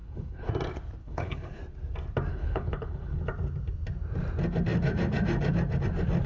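Scattered clicks and knocks as a spring-steel bar blank is reset in a bench vise, then a large hand file rasping across the steel in quick, even strokes from about four and a half seconds in, thinning the side of the spring's peg.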